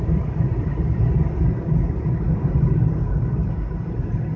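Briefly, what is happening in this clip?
Steady low rumble of road and engine noise heard from inside a moving car's cabin.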